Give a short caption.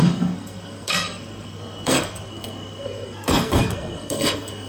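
Metal serving spoon scooping braised beef from a frying pan, knocking and scraping against the pan and the ceramic plates.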